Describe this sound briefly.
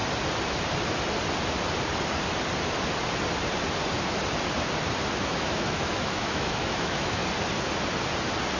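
Steady, unbroken rushing roar of a large waterfall, an even wash of noise with no changes.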